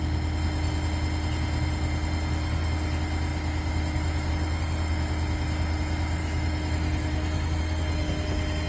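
A 2016 Ford F-550's 6.7 Power Stroke V8 diesel running at a steady idle, powering the aerial lift's hydraulics as the bucket is swivelled and tilted.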